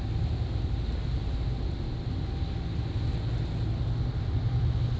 Nangan Township, Taiwan - On a yacht
Aboard yacht, Sound of the waves
Lienchiang County, Taiwan, 14 October 2014, 08:39